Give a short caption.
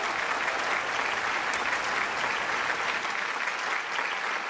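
Audience applauding.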